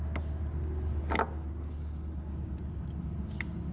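A few light metallic clicks and knocks as the loose rotor of an aftermarket gerotor oil pump is rocked by hand in its housing. The loudest comes about one and a half seconds in. The knock comes from too much clearance at the rotor, a sign of a sloppily machined pump. A low steady hum runs underneath.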